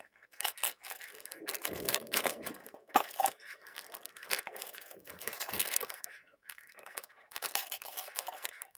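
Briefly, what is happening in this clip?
Small plastic building bricks being handled and pressed together, giving a steady run of little clicks and rustles, mixed with the crinkle of thin plastic parts bags.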